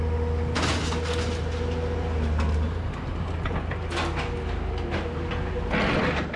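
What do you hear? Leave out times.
Engine of a hydraulic grapple loader running steadily, with a hydraulic whine that comes and goes as the grapple works.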